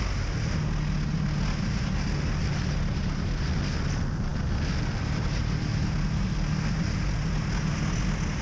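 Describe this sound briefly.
Honda VFR800's V4 engine running at a steady cruising speed, with wind rushing over the microphone.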